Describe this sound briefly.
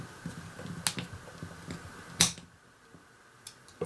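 Small clicks and light scrapes of a model engine-block assembly being handled.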